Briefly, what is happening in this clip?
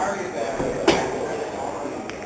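Steady background chatter of many voices in a bar room.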